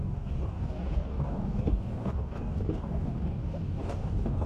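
Wind buffeting the microphone over the steady low rumble of a boat on open water, with a few short clicks and knocks.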